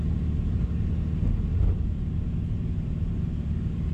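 Vehicle engine running steadily, a loud, even low rumble with no change in pitch.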